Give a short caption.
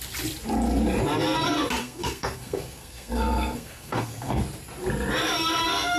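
Piglets squealing in their pen.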